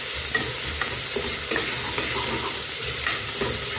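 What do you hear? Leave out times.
Chopped onions with curry leaves and spices sizzling in hot oil in an aluminium pressure-cooker pot, steady throughout.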